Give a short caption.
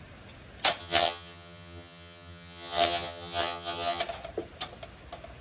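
Aluminium step ladder being handled and shifted, clicking and rattling.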